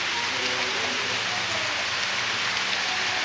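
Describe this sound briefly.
Steady hiss of HO-scale model freight cars rolling over the track as the train passes close by.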